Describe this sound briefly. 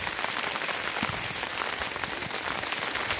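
Steady rain falling.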